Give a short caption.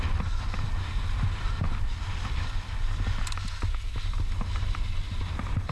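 Wind buffeting the microphone over mountain-bike tyres rolling fast on a dusty dirt trail, with scattered knocks and rattles as the bike runs over bumps.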